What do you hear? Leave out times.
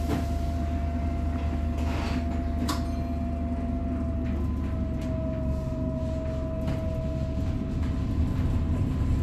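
Interior running sound of a Tyne and Wear Metrocar (Class 994).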